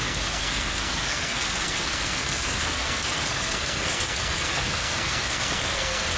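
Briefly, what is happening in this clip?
Steady rain falling.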